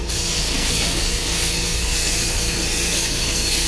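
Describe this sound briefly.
Gravity-feed paint spray gun spraying in hissing bursts.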